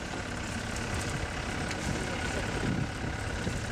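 Safari jeep's engine running steadily, a low rumble.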